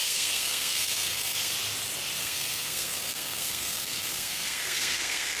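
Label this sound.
sizzling steak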